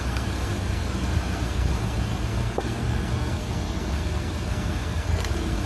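Steady low outdoor rumble, with one short sharp click a little under three seconds in and the rumble swelling near the end.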